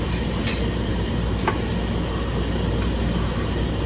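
Steady low hum and hiss, with two faint clicks of a wooden spoon against a small saucepan as sugar melting for caramel is stirred.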